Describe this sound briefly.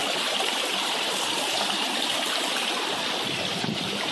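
Water rushing steadily down a metal sluice box, washing gravel over the riffles.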